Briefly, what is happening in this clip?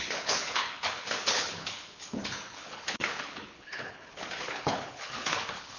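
Someone working at an apartment door.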